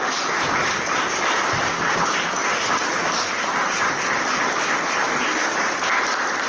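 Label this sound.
applause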